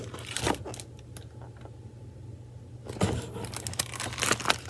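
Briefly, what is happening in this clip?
Rustling and crinkling of a library picture book being handled and a page turned, in a few short bursts.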